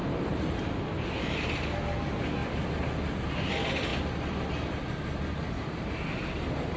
Nan'an, Chongqing, Chiny - Chongqing City Orchestra
Chongqing City Orchestra. River Yangtze, barge, planes, construction site and many many sounds.
Binaural - Olympus LS-100
Chongqing Shi, China